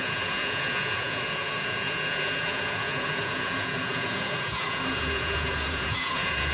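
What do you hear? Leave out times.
Steam locomotive venting steam with a steady hiss, over a few faint steady tones.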